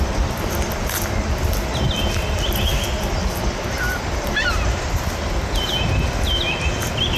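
Small birds chirping and whistling in short bursts of high calls, several times, over a steady low outdoor rumble.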